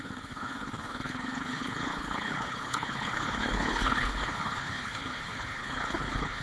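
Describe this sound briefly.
Single-cylinder four-stroke engine of a 2000 KTM 400 EXC trail bike running under way, heard from the rider's camera.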